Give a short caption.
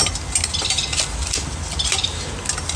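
A few light metallic clicks and taps, spread irregularly, as the folding wire handle of a Stanley stainless steel camp frying pan is worked open by hand.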